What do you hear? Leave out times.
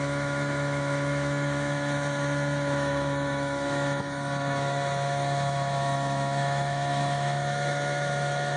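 Vintage Mercury Kiekhaefer KE4 7.5 hp two-stroke outboard motor running steadily under way, pushing a small boat.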